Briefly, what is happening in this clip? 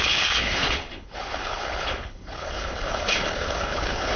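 Cordless impact driver driving a jack nut setting tool to set a jack nut in a sheet-metal fender.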